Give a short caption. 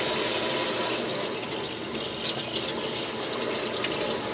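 Kitchen tap running steadily into the sink, a constant hiss of water, with a few sharp clicks scattered through it.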